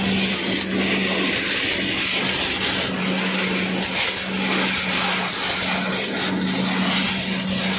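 Areca nut husking machine running, driven by a stationary diesel engine: a steady engine drone with a dense clatter of dry husks being beaten and thrown out through the machine.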